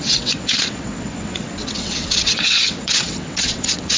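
Felt-tip marker drawing strokes on paper: a series of short, scratchy swipes, the longest about halfway through.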